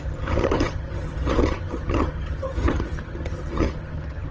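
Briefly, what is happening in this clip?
Crushed ice being bitten and chewed close to the microphone.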